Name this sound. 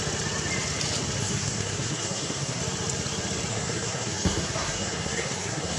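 ambient noise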